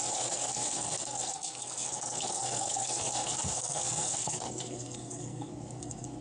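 Kitchen faucet running into a stainless steel sink while soapy glass lampwork beads are rinsed by hand under the stream. The water is shut off about four and a half seconds in.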